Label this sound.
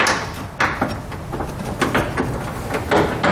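carriage bolt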